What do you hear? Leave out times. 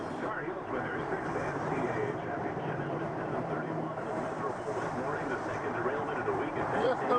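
A radio voice talking continuously, heard over the steady engine and road rumble inside a truck cab.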